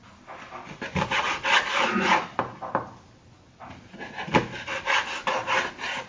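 Kitchen knife slicing a squid body into strips on a plastic cutting board, with quick rasping strokes as the blade cuts through and scrapes and taps the board. The strokes come in two runs, starting about half a second in and again about three and a half seconds in.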